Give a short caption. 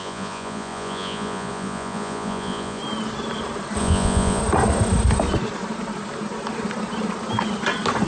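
Honey bees humming steadily at an opened, freshly smoked hive.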